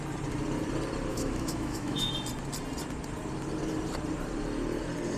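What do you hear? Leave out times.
Steady low mechanical rumble like a vehicle engine running.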